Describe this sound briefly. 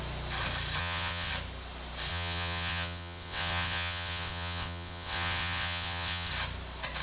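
Old welds being cut off a skid steer axle tube.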